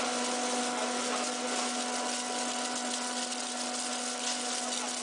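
Flake ice machine running: its drive gives a steady hum under a constant hiss as the rotating scraper shears flakes of ice off the evaporator drum.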